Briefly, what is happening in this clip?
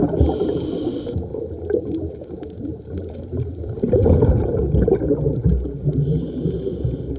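Scuba diver breathing through a regulator underwater.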